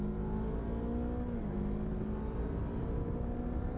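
Voge 500R's parallel-twin engine heard from the rider's seat, accelerating hard with the pitch rising, dipping as it shifts up a gear just after the start and again about one and a half seconds in, then climbing again. Wind rushes over the microphone underneath.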